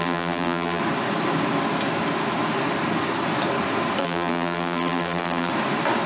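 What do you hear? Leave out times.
A knife knocking and cutting on a plastic cutting board as a fish is cut up, a handful of short sharp taps spread through, over a steady fan-like whir.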